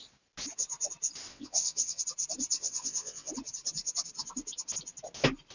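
Pencil shading on paper: quick, regular back-and-forth scratching strokes, several a second, ending with one louder stroke near the end.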